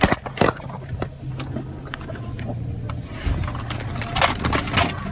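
A few sharp knocks and rustles from a phone being handled, two just after the start and two more near the end, over a steady low hum from inside a car.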